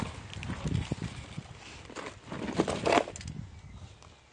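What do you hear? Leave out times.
A cardboard shipping box being cut open with kitchen shears and its lid pulled back: scissor snips, cardboard scraping and rustling, and gravel crunching underfoot, with a few sharper clicks and scrapes.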